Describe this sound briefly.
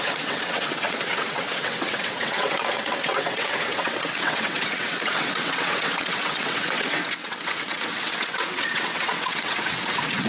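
Hailstones pelting the ground: a dense rattle of sharp clicks and ticks over a steady hiss.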